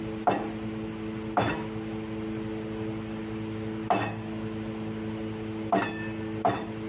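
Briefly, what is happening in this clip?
Cleaver chopping down through firm tofu onto a plastic cutting board.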